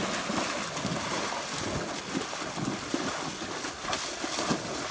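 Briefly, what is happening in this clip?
Water splashing and sloshing as animals wade and move about in a shallow muddy pond, with many small irregular splashes and knocks.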